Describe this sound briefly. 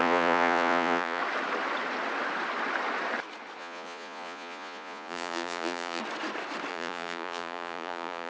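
Steady rush of a running stream.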